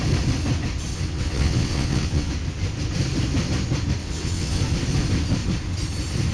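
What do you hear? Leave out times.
Covered hopper cars of a Norfolk Southern freight train rolling past close by, loud.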